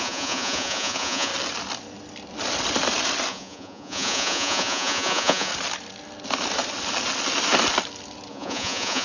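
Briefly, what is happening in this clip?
Hoover Breeze Evo upright vacuum running over a carpet, sucking up a mixed mess of confetti, sequins, beads and coins that rattle and crackle through it, its noise rising and falling with the forward and back passes.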